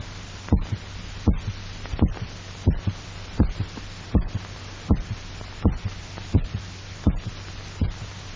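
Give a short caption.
A dog's heartbeat, amplified.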